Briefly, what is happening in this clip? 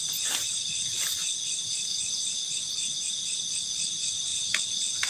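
Steady chorus of night insects trilling at several high pitches, with occasional short clicks and rustles.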